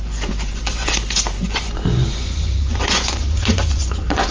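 Paper leaflets being handled and unfolded: a string of short, crisp rustles and crinkles.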